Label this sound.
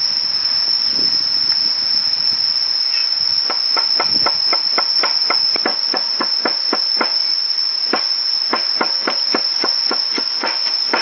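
cleaver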